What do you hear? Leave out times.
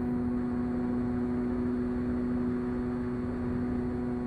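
A steady, unchanging hum with several higher overtones on the audio of a Mini Talon RC plane's onboard camera in cruising flight.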